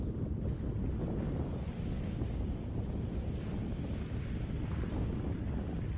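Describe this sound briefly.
Steady wind rumbling on the microphone over the rush of sea water along the bow of a boat under way.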